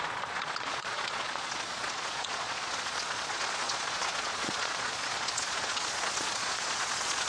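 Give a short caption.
Heavy rain falling, a steady dense hiss.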